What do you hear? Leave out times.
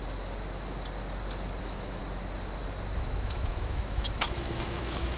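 Campfire crackling under a wire grill of spare ribs, with sharp clicks of metal tongs against the grate as the ribs are turned.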